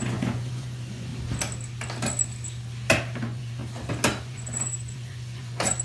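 Light metallic clicks and small jingles, about half a dozen spread through, the two sharpest near the middle, as a Maine Coon cat paws at a catnip satchel hanging on a pet carrier's wire door.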